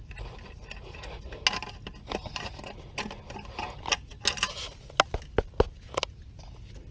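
Irregular sharp metallic clicks and taps from wires and a steel armored flexible conduit fitting being handled against a sheet-metal electrical box, with a run of louder knocks in the second half, over a steady low rumble.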